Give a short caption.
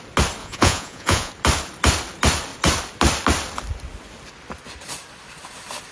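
Hatchet chopping through a conifer branch.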